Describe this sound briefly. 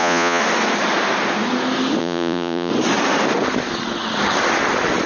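Surf washing onto a sandy beach, with wind rushing over the microphone.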